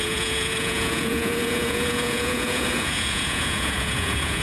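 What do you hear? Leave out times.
Sport bike engine at racing speed, its pitch climbing with the revs and dropping sharply at each gear change, easing off and building again through the corners.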